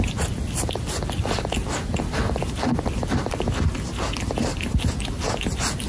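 Mother cat licking a wet newborn kitten clean: faint, irregular wet licking and mouth clicks, several a second.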